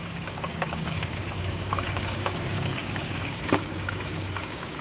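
Chicken proventriculus deep-frying in a pot of hot oil: a steady, crackling sizzle of bubbling oil over a low, even hum, with a few light clicks and a sharper one about three and a half seconds in.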